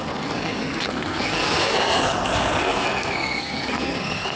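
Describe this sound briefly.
Radio-controlled car's motor whining, its pitch rising and falling as the throttle is worked.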